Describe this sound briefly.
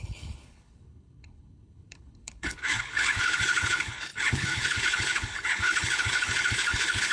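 Electric starter motor of a 49cc Chinese kid's ATV cranking the engine over when the starter solenoid is bypassed with a screwdriver across its terminals.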